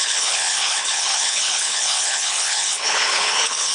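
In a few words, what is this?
angle grinder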